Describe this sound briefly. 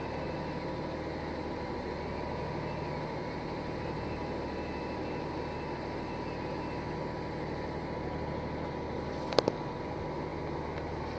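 Steady low motor hum.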